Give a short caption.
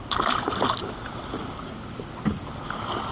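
Small waves lapping against a boat's hull.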